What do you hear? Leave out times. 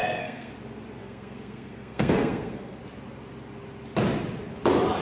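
Padded soft-kit weapons striking padded shields and fighters in a sparring bout: about a dozen sharp thumps at an irregular pace, each echoing in the large hall.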